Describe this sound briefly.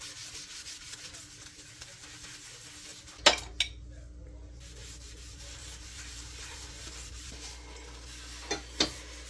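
A sponge scrubbing a sink basin and its metal drain with The Pink Stuff abrasive cleaning paste: a steady, scratchy rubbing.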